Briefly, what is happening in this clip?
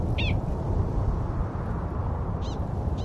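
Prairie dog barking.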